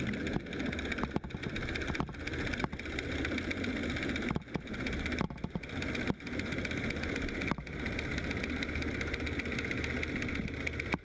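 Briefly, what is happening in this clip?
Boat's inboard engine and turning propeller heard underwater: a steady, loud drone with a strong low hum and a stack of even, steady tones, broken by brief dips now and then.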